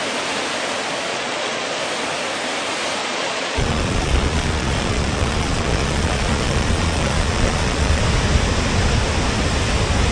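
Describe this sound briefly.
Steady rushing of a fast, silty river pouring through white-water rapids and falls over rock.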